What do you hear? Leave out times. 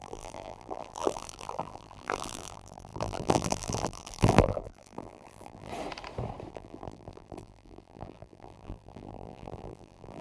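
Irregular scraping and knocking on a kayak with water sloshing and gurgling against it.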